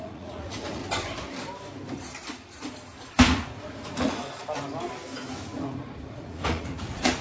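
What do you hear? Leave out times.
Plates, stainless steel serving pans and serving spoons clinking and clattering at irregular intervals as food is plated.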